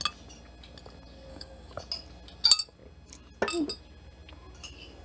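A few separate light clinks and clicks of a drinking glass with a metal straw being sipped from and handled, the two loudest about halfway and two-thirds of the way in.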